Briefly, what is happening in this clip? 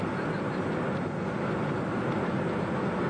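Boeing 737 cabin noise on final approach with the flaps extended: engines and airflow heard through the fuselage as a steady rush.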